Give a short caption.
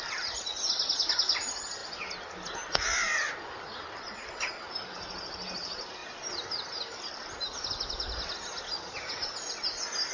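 Several birds singing, with quick high trills repeated many times over and a few harsher, lower calls now and then.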